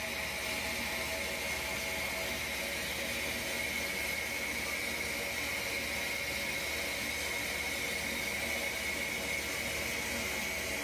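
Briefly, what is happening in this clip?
Steady, loud hiss of steam inside the cab of Southern Railway #630, a 2-8-0 Consolidation steam locomotive, with a sharp tone sitting in the hiss and no chuffing beat.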